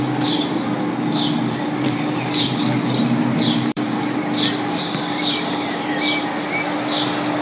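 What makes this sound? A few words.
bird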